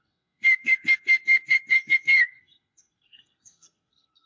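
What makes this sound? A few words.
whistling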